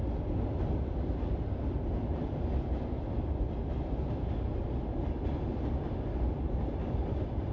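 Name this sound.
train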